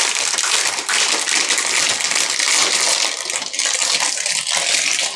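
Clear plastic bag crinkling and crackling as hands unwrap a plastic model kit sprue and slide it out of the bag. The crinkling is continuous and cuts off suddenly near the end.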